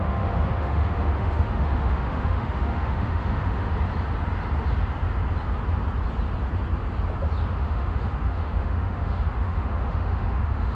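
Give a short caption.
Steady outdoor background: an even hiss over a constant low rumble, with a few faint, short, high bird chirps scattered through it.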